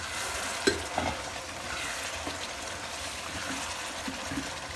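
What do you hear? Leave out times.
Chicken masala gravy sizzling and bubbling in a wok, with occasional spoon clicks.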